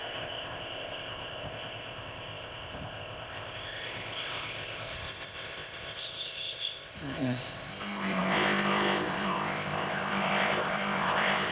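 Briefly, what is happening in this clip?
Empty container flat wagons of a freight train rolling past on the rails with a steady rumble.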